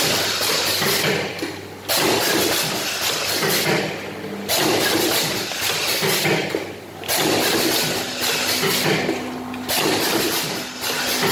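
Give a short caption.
Alcohol-pad sachet making machine running in its packing cycle.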